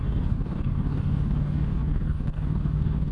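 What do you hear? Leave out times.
Yamaha MT-07 parallel-twin running through an SP Tadao Power Box full exhaust under way at town speeds, picked up close by a microphone in the rider's back pocket.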